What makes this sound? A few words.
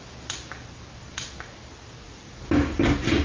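headlamp button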